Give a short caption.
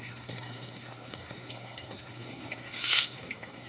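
Water trickling through a hydroponic lettuce system's pipes, steady over a low hum.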